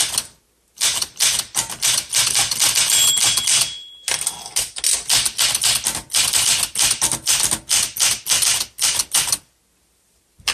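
1965 Olympia SM9 manual typewriter being typed on fast: rapid runs of key strikes, several a second, with brief pauses, stopping about nine and a half seconds in. A thin ringing tone sounds under the keystrokes near three and a half seconds in, and near the end comes a short rattling sweep of about a second as the carriage is returned.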